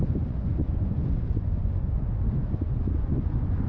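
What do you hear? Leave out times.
Wind buffeting the microphone over the low road and engine rumble of a moving car.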